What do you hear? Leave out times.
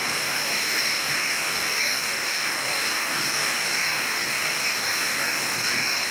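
Glass-bottle filling line running: a steady, loud machine din with two constant high whines over it.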